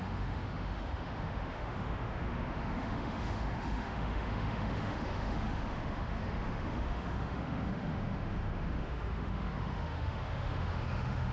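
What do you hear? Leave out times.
A police car siren approaching over the rumble of city traffic.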